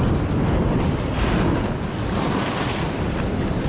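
Ocean surf washing against a rock ledge, with a wave surging up about one and a half seconds in, and wind rumbling on the microphone.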